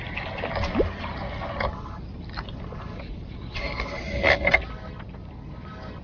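Light clicks and knocks of a spinning rod and reel being handled in a small boat, with a brief hiss about three and a half seconds in as a cast goes out, followed by a couple of louder knocks.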